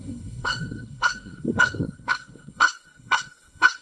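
A short-reed white-fronted goose call blown in a row of seven sharp, short clucks, about two a second, starting just under a second in. Each cluck is a high note that breaks off abruptly: the single 'clack' note of the white-fronted goose's cackle, made by the tongue pushing a small puff of air into the call.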